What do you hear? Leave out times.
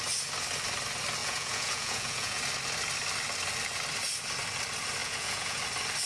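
Borewell drilling rig running steadily and loudly while drilling a water well: a continuous engine and machinery drone.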